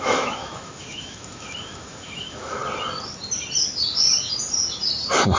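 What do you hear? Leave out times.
Small birds chirping: a run of short repeated chirps.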